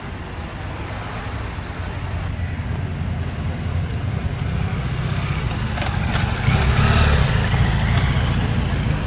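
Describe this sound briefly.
Road traffic noise: cars passing, and a police motorcycle's engine running as it rides by, the sound swelling and fading with each pass.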